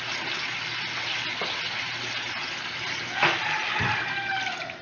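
Pot of sinigang fish broth boiling with a steady bubbling hiss. About three and a half seconds in there is a metallic clink with a brief ring, and a knock follows half a second later.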